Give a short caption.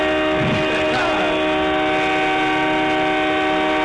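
Hockey arena goal horn sounding one long, steady chord of several notes, blown in celebration of the championship-winning goal.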